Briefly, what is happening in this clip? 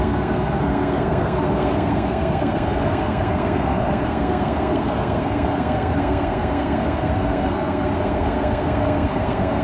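Boeing 747-400's jet engines and flight-deck air noise, heard from inside the cockpit as the jet taxis onto the runway: a steady rumble and hiss with a low engine tone.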